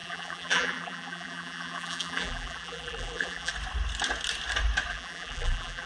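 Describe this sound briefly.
A diesel machine's engine runs steadily in the background while an uprooted hemlock log is dragged through a rocky creek.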